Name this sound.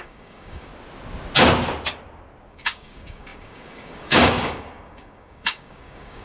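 rifle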